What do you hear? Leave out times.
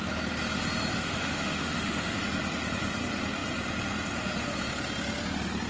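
Farm tractor's diesel engine running steadily under load as it drags a leveling board through a flooded paddy field, slowly growing fainter as it moves away.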